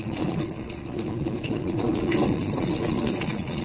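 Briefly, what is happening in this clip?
Kitchen faucet spraying water onto a pleated cone air filter held over the sink, the water splashing off it and pouring into the sink basin as the filter is rinsed clean.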